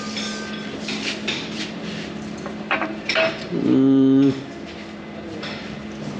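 Loose metal motorcycle rack parts and bolts clinking as they are handled, with two sharp clicks about two and a half seconds in. A short, louder steady hum comes about three and a half seconds in.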